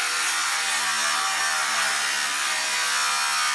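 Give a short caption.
Milwaukee Fuel cordless angle grinder with a cutting disc slicing through a water heater's steel shell.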